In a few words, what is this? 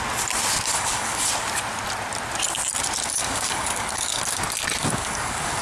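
jingling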